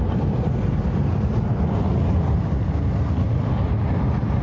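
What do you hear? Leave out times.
Steady low rumble of road and engine noise inside a moving car's cabin.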